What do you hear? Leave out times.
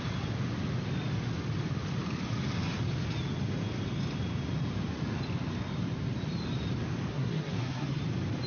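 Steady, loud motorcycle traffic noise on a city street, heard from a moving motorbike: engines and road noise with a deep rumble.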